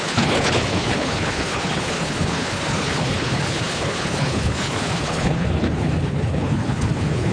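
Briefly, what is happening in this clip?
Rushing whitewater.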